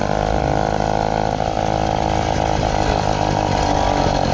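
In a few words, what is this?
moped engine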